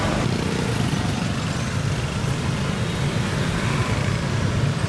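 Street traffic: small motorbike engines running as they pass, over a steady wash of road noise.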